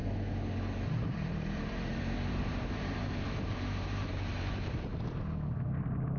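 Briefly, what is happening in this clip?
Yamaha snowmobile engine running steadily under throttle while the machine is ridden.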